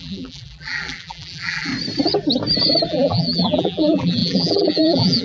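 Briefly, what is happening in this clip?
Domestic pigeons cooing.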